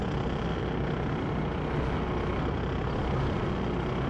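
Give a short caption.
Gehl RT210 compact track loader's diesel engine idling, with metal clanks and knocks as the brush cutter attachment is latched on, and a run of rapid evenly spaced beeps from the machine.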